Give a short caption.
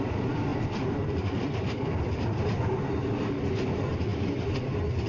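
Keisei 3050-series electric train passing close by: a steady rumble of wheels on rail, with scattered clicks.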